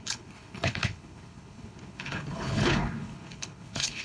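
Light taps and clicks of scissors and washi tape being handled on a cutting mat, with a brief rustle near the middle as the tape is pressed down.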